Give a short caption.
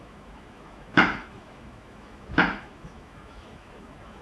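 Kitchen knife cutting through ham onto a wooden cutting board.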